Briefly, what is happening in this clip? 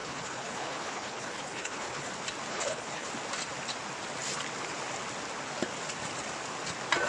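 Stream water running steadily while gold is panned.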